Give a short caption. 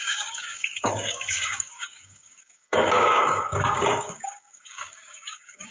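Dishes washed by hand in a kitchen sink: intermittent scrubbing and splashing water, with heavier bumps of pots and pans being handled a few times.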